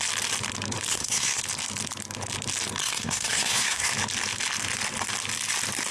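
Clear plastic packaging crinkling and rustling as it is handled close by, with a dense run of small irregular crackles.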